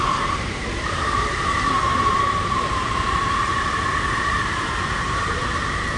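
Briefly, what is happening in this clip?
Airport terminal ambience.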